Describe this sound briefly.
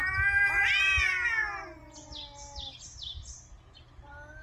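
Cats yowling at each other in a territorial standoff.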